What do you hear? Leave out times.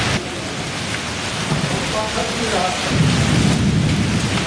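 Heavy rain and hail pelting wet ground in a thunderstorm: a dense steady hiss.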